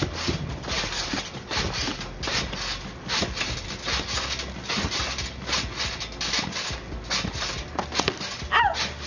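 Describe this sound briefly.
Slime ingredients being stirred in a thin plastic bowl.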